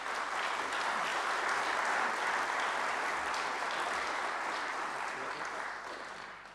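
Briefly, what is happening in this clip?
Audience applauding.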